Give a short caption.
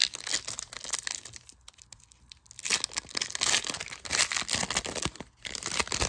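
The foil wrapper of a Donruss Optic trading-card pack being crinkled and torn open by hand.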